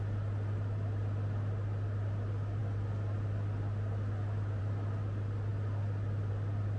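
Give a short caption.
Fokker 50 turboprop in cruise, heard on the flight deck: a loud, steady low propeller drone with an even rush of engine and airflow noise over it, unchanging throughout.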